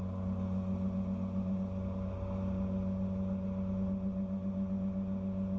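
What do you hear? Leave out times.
Outboard motor running the boat at speed.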